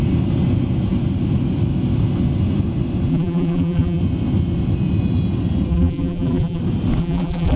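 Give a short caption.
Cabin noise of a Boeing 777-300ER touching down and rolling out on the runway: a loud, steady, low rumble.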